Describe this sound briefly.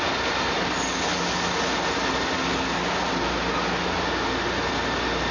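São Paulo Metro Line 2 train running through the station.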